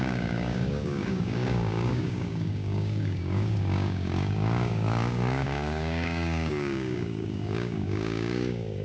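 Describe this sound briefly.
Dirt bike engines running and revving while the bikes climb through a muddy ditch, the pitch rising and falling as the throttle is worked.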